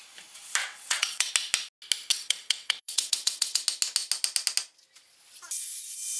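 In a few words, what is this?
table saw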